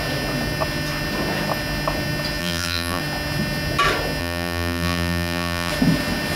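A small glass cruet and a silver chalice handled, with a few light clinks, the sharpest about three and a half seconds in, and a faint pour of wine into the chalice, over a steady electrical hum.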